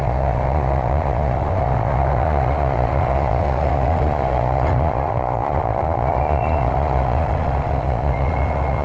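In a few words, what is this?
motorcycle engine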